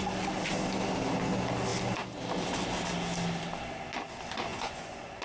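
Small paint roller handled in a plastic roller tray while paint is rolled on, giving a series of short sharp clicks and taps. A low drone of traffic through an open window fades away about two to three seconds in.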